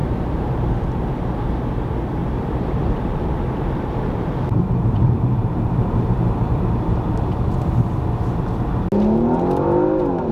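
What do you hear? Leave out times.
Porsche Macan S's twin-turbo V6 and road noise rumbling steadily while cruising.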